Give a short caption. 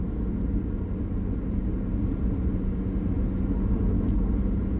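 A car driving on a highway, heard from inside the cabin: a steady low rumble of engine and tyres.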